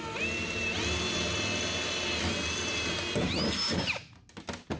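Cordless drill boring a 3/16-inch rivet hole through an aluminium bracket into the diamond-plate deck: the motor whines steadily, rises in pitch in the first second, steps up higher shortly before it stops about four seconds in. A few light knocks follow.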